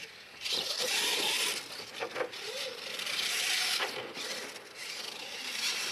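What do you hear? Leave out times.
Radio-controlled scale monster truck running on a dirt track: its motor revs up and down, the tyres spin and scrape in loose dirt, and the chassis knocks and thuds repeatedly as it hits ramps and lands.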